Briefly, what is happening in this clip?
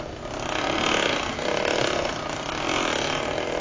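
Belt drive of a Rize Fixie e-bike clicking as the crank and rear wheel turn: a rapid, steady run of clicks.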